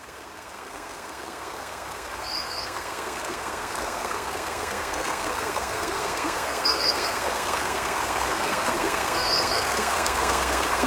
Scottish Borders, UK - Leaderfoot
On a hot world listening day, welcome cool of Leaderfoot.
The busy A68 almost out of earshot
United Kingdom, European Union, 18 July 2013, 15:00